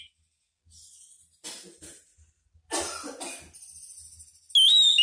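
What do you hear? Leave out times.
Orange-headed thrush singing.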